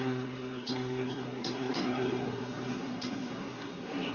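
Five faint, sharp computer-mouse clicks at irregular intervals over a steady low electrical hum, as programs are switched on a desktop computer.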